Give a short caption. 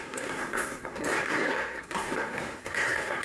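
Irregular taps, clicks and rustling from a plastic toy and its cardboard packaging being handled.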